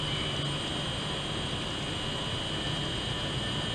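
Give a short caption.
Class 390 Pendolino electric train standing at the platform, its onboard equipment running with a steady hum and a thin high whine.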